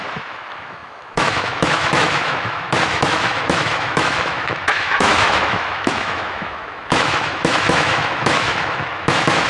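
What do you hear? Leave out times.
Daytime aerial fireworks shells bursting.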